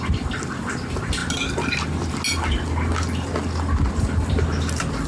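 A person eating a mouthful of instant noodles: wet slurping and chewing with small mouth clicks, and a sharp click about two and a half seconds in.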